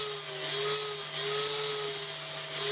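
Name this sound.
rotary tool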